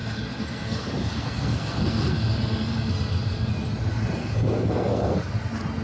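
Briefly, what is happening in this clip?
Empty intermodal well cars of a freight train rolling past close by.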